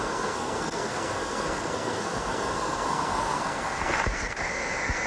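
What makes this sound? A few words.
waterfall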